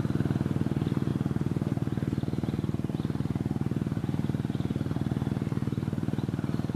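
A small engine running steadily at an even speed: a low, fast-pulsing hum. It cuts in abruptly right at the start.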